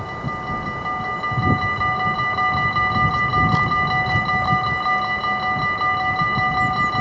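Dutch level-crossing warning bells ringing steadily as the crossing activates, the signal that a train is approaching. Wind rumbles on the microphone underneath.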